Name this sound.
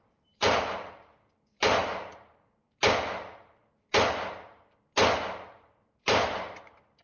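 pistol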